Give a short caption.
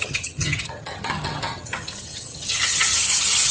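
Mustard seeds crackling and popping in hot oil in a small steel tempering pan.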